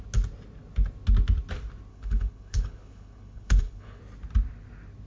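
Typing on a computer keyboard: irregular keystrokes with short pauses between them, one key struck harder a little before the four-second mark.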